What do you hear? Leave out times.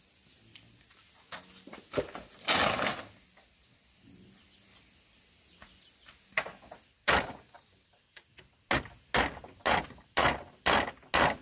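Repeated sharp tool blows on bamboo: a few single knocks.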